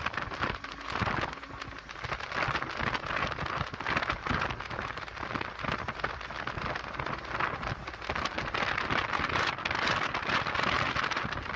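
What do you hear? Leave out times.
Steady rushing road noise of a moving vehicle: wind and tyres on the road.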